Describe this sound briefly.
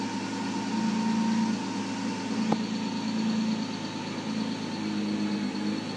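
Supercharged Nissan 350Z's 3.5-litre VQ35DE V6 with a Vortech supercharger, idling steadily with an even low hum and no revving.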